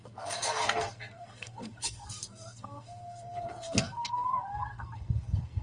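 Hens clucking in a straw-littered coop, with a short drawn-out, wavering call in the middle. A rustle about half a second in and scattered light taps come from the birds moving on the straw.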